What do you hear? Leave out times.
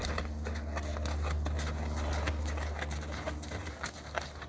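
Hoofbeats of a horse moving briskly on sand arena footing, a run of soft thuds and scuffs over a steady low rumble.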